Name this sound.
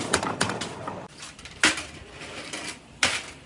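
rolling balls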